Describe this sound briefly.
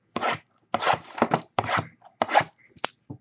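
A box of trading cards being opened by hand: packaging being torn and the cardboard box handled, giving irregular crinkling, tearing and scraping with knocks as it is set down and gripped.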